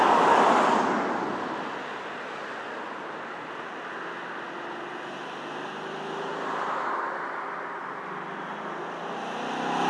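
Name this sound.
car engine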